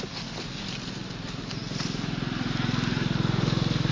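A faint low engine hum with a fast, even pulse, growing louder about halfway through, over light rustling and clicks.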